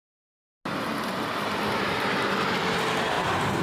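A V10 convertible sports car driving up the street, a steady engine and road noise that slowly grows louder as it approaches. It starts suddenly after a moment of silence.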